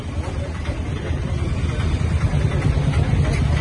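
A motor vehicle engine running with a low steady rumble that slowly grows louder, under the murmur of a street crowd.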